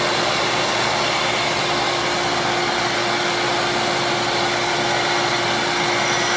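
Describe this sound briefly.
Small electric bench disc sander running steadily, a constant motor hum under the rush of the spinning disc, as small plastic slider pieces are held against the sandpaper to shape them.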